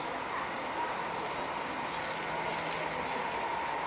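Steady murmur of a large crowd of spectators, with a faint steady hum underneath.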